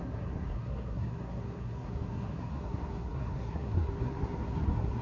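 A steady low engine hum with a rumbling undertone and a faint constant whine.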